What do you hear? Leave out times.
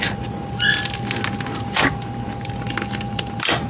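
Hands squishing, stretching and poking slime, some of it studded with foam beads: irregular sticky pops and crackles, a few of them sharp, over a faint steady hum.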